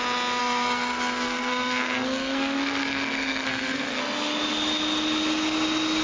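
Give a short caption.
Router in a router table running and cutting an ogee profile into a strip of white oak.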